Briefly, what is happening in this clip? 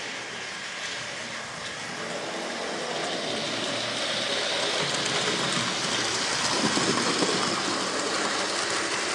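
Hornby OO-gauge Hogwarts Express model locomotive (5972 Olton Hall) running along the layout track with its coaches, its electric motor whirring and its wheels rattling on the rails. The sound grows louder as the train comes close.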